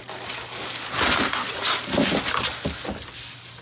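Cardboard box and packing being handled: a few irregular scraping, rustling bursts as a speaker is pulled out of its box, with a short sharp knock near the end.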